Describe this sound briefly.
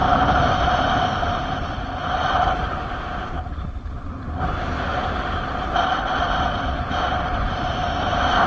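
Airflow rushing over the microphone of a paraglider pilot's camera in flight.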